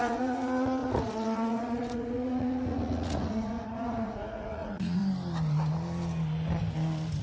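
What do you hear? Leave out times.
Ford Escort rally cars' engines revving hard. The pitch climbs and drops again and again through gear changes and lifts, with louder swells as each car passes close.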